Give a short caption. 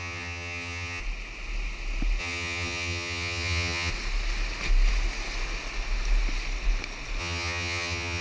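Whitewater rushing and splashing around a kayak running a Class 3 rapid, heard up close from the boat, with a low rumble on the microphone and occasional sharper splashes.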